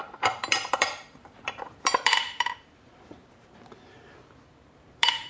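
Steel transmission parts clinking and clattering against each other and the aluminium case of a T5 five-speed gearbox as the fifth-reverse shift fork is set into place. The clinks come in four short runs, with a quiet spell a little after the middle.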